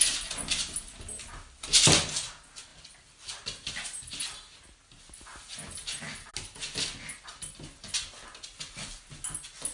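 Cairn terrier puppy making small play noises while it pushes an upturned fabric dog bed around, the bed scuffing and scraping over a tiled floor in short irregular bursts. The loudest scuff comes about two seconds in.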